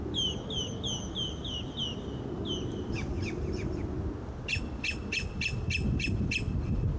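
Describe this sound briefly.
Birds calling: a string of short, falling chirps.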